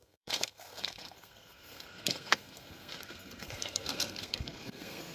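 Rustling and scattered clicks of hands undoing hiking-shoe laces on a pebble beach, with stones clicking underfoot and two sharper clicks about two seconds in.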